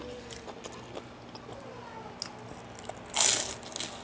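A person taking one loud crunching bite of food about three seconds in, followed by a few smaller chewing crunches; faint mouth and handling clicks come before it.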